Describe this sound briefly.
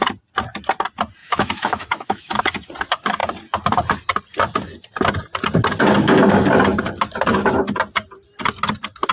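Young poultry in a crate pecking at a feed dish and shuffling on a wire-mesh floor.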